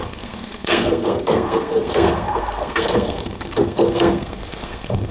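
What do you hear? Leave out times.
Clicks and clunks of pliers and the old boiler circulation pump being worked loose from its union fittings over a plastic tub.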